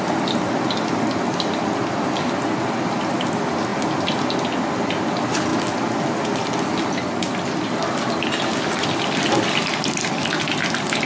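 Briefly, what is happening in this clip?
Battered pieces deep-frying in a pan of hot oil.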